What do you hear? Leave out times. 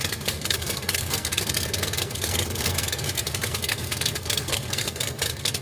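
Big-block Chevrolet V8 in a nitrous Chevy II Nova drag car idling low and steady.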